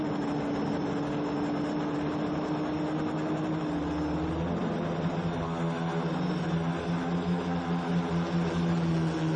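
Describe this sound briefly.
Quadcopter's motors and propellers heard from its onboard camera in flight.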